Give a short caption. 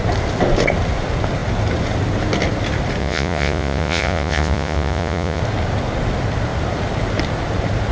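Steady low hum and faint hiss of food cooking on a propane grill's griddle.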